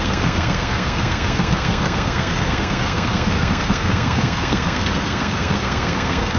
São Miguel-Azores-Portugal, Caldeira Velha, running creek